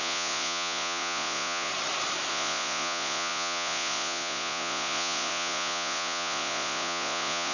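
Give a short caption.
Somerset & Dorset Joint Railway 7F 2-8-0 steam locomotive No. 53808 standing and blowing off steam: a loud, steady hiss.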